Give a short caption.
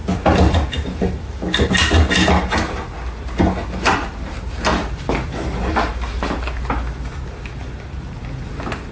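Wooden parts being handled on a wooden workbench: irregular knocks and clatters of plywood and timber pieces set down and moved.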